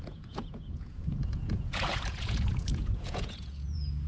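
Knocks and a splash of water as a largemouth bass is handled and let go over the side of a kayak, with water sloshing against the hull. A steady low hum starts about three and a half seconds in, and a bird chirps a few times near the end.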